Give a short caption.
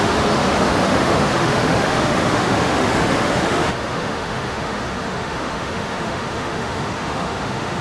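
River water rushing over rock rapids and a small cascade, a steady even rush.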